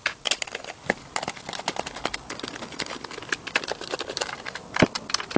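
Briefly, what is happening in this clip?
Hand screwdriver turning small screws into the back plate of a metal guitar-pedal enclosure: scattered light clicks and ticks of the driver tip and screws against the metal.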